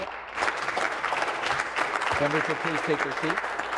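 A group of people clapping steadily, with a voice speaking briefly over the applause in the second half.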